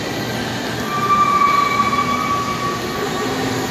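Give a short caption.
Steady mechanical drone of a large indoor mall.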